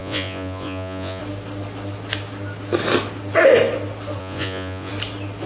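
A woman blowing her nose into a tissue: two short blasts about two and a half seconds in, the second the louder.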